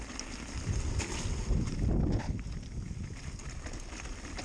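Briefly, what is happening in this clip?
Mountain bike tyres rumbling over a loose stony trail at speed, with the bike rattling and clattering over rocks in frequent sharp knocks, and wind buffeting the microphone.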